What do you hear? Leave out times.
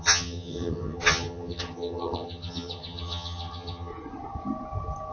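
A few sharp metallic clicks from a sentinel's M14 rifle being handled during a rifle inspection.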